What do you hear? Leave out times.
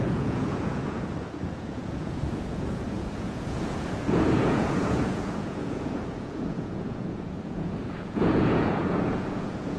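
Storm at sea.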